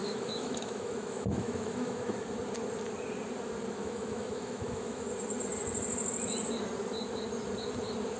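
Honeybees humming steadily from an open, smoked hive, with a single sharp knock about a second in.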